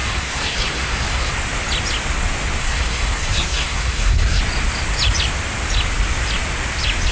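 Wind gusting on the microphone as a low rumble, strongest about four and a half seconds in, with a small bird giving many short, high chirps.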